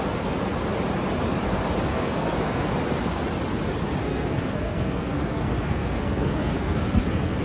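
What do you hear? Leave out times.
Steady, loud rushing noise of floodwater pouring through a concrete storm-drain tunnel, heard from inside the tunnel.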